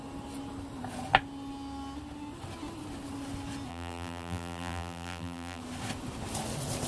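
Knife cutting asparagus spears on a wooden cutting board: one sharp knock about a second in and a cluster of knocks near the end, over a steady low hum.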